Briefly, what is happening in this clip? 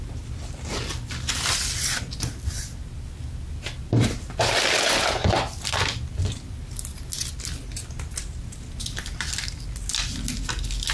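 Small ketchup packets being torn open and squeezed, and the foil lid peeled off a plastic dipping-sauce cup, with paper wrappers crinkling: irregular bursts of tearing and rustling.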